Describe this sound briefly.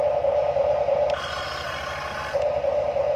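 Electric motors of a Huina RC excavator whining as the boom lifts and the bucket curls.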